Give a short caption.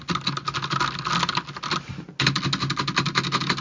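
Typing on a Das Keyboard 4Q mechanical keyboard with Cherry MX Brown switches.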